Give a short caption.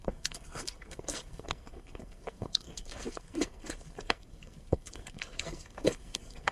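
A person eating close to a microphone: bites and chewing, with many irregular sharp crunches.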